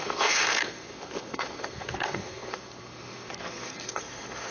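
Cardboard phone box being opened: a short loud scrape as the lid slides free about half a second in, then faint taps and paper rustling as the inserts are handled.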